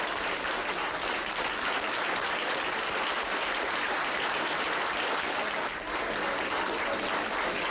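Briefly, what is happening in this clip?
A crowd applauding steadily, a dense clapping with no break.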